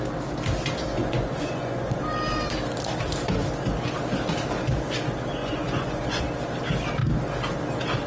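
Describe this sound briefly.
A tabby cat and a puppy in a standoff.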